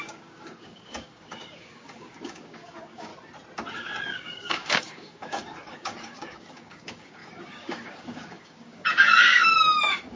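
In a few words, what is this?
rooster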